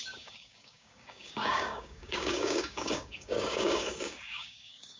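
Close-miked eating sounds: slurping and lip-smacking as a steamed chicken momo is sucked at and bitten into. They come in three short bursts, about one and a half, two and a half and three and a half seconds in.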